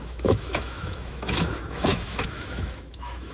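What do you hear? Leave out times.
Cardboard packaging and plastic-bagged metal parts being handled and shifted, giving scattered knocks and crinkles.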